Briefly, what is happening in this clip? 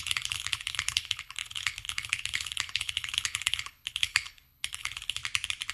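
Fast, continuous typing on a Portal custom mechanical keyboard with polished Cherry MX Black linear switches, an aluminium full plate, a 40-durometer O-ring mount, TX stabilisers lubed with 205g0 and GMK Godspeed keycaps.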